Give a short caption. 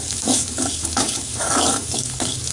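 Slotted metal spoon stirring and scraping onion, garlic, dried chillies and whole spices frying in oil in a metal kadai, with a light sizzle.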